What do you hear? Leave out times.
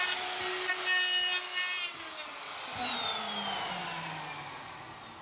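Electric router running at speed with a steady high whine, its pitch dipping briefly a few times.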